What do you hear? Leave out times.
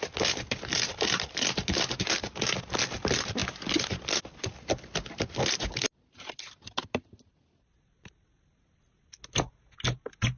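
Hands squeezing, stretching and folding thick foamy slime, making a dense, even run of sharp crackling pops as air pockets burst.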